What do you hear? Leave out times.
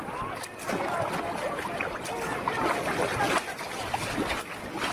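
Sea kayak moving through choppy water: water splashing and sloshing against the hull and paddle in irregular bursts, with wind buffeting the microphone.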